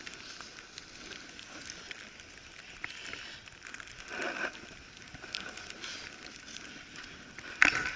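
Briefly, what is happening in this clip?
Snowboard sliding down a groomed slope.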